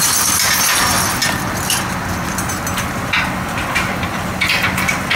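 Scattered sharp clicks and knocks, spaced irregularly about a second or more apart, from workers fitting together the metal tubes of a geodesic dome tent frame, over a steady low hum.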